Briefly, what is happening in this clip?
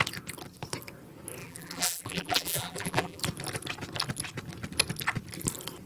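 Close-miked chewing of a spicy raw-fish salad with noodles: a dense, irregular run of wet mouth clicks and small crunches.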